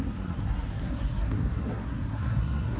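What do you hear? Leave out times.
Steady low rumble of road traffic and wind on the microphone, heard from a moving bicycle.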